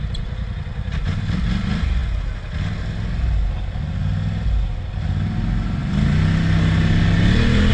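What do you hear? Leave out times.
Polaris ATV engine revving while stuck in thick mud and being towed out.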